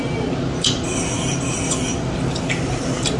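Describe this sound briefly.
Light eating and tableware noises at a meal: a few small clicks.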